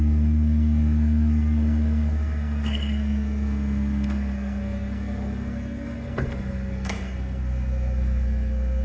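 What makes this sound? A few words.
car engine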